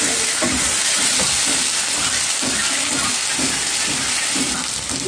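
Chopped onions sizzling as they fry in butter in a nonstick frying pan, stirred with a wooden spatula. The onions are browned, at the point where ginger garlic paste goes in.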